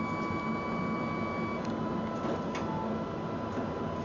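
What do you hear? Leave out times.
Tram running on its tracks, heard from inside the driver's cab: a steady electrical whine over a constant rolling rumble.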